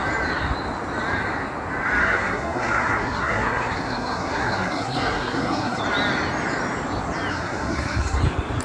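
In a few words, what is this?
birds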